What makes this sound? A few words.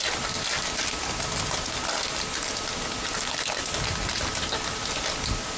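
trading cards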